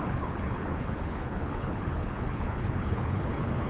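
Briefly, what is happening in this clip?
Steady, low rumbling outdoor background noise, with no distinct events.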